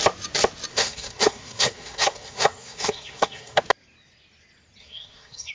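Knife chopping onions on a wooden board, about four quick strokes a second, stopping abruptly about three and a half seconds in. A few faint bird chirps follow near the end.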